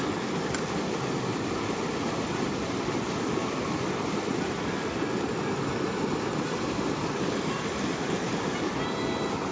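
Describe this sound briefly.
Small creek tumbling over rocks in a short cascade: a steady rushing of water.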